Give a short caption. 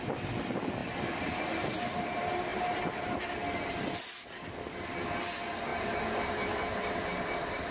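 Freight train hauled by Class 66 diesel-electric locomotives (EMD two-stroke V12) passing close by. The engine drone and a regular clatter of wagon wheels over rail joints grow louder as it nears.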